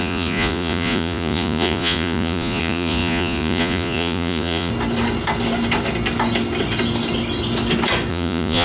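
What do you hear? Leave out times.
Small irregular metal clicks and taps of hand work on the bolts behind a car's rear wheel hub.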